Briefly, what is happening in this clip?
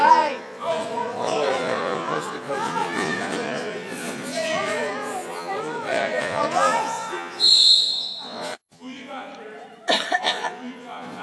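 Basketball game in a gym: the ball bouncing on the court floor, with players and spectators shouting, echoing in the hall.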